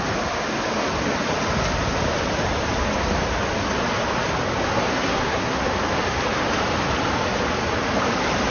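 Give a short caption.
Shallow, fast-flowing stream babbling and rushing over small drops and a rocky bed, a steady even wash of water.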